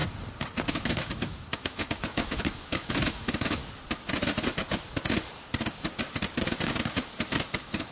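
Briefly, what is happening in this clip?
Roman candle batteries firing in a fan, each shot a sharp pop as it throws a star.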